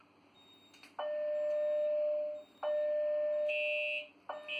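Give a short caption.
Fire alarm system on a Simplex 4010 panel going into alarm after a manual pull station is pulled.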